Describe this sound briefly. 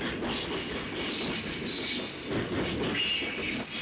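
Freight train container wagons rolling past on the rails, with a steady rumble and an intermittent high-pitched squeal of the wheels.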